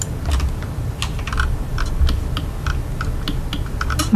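Irregular clicks and taps of a computer keyboard and mouse. Near the end there is a short low vocal sound with falling pitch, the loudest moment.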